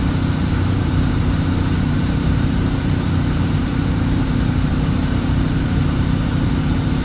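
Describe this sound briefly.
Water cannon truck running steadily, a low, even engine drone with no change in speed.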